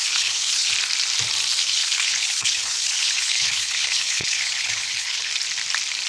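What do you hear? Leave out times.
Chorizo pieces frying in rendered fat in a skillet over medium-high heat: a steady, even sizzle, with a spatula now and then knocking and scraping in the pan as the pieces are stirred.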